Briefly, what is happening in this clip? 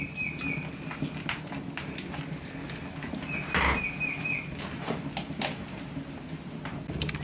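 Kitchen handling sounds: scattered taps and knocks of pastry work and dishes.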